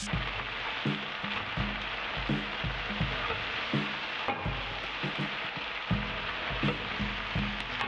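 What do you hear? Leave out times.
Sliced carrots, capsicum, mushrooms and onion sizzling in hot oil in a stainless steel wok as they are stirred with a steel ladle.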